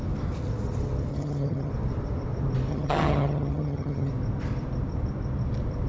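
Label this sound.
bang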